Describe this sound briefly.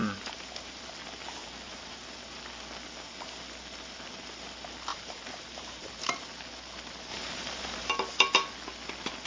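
Ramen simmering in a metal pot, a steady bubbling hiss, with sharp taps and metallic clinks as eggs are cracked against the pot and a spoon works in it.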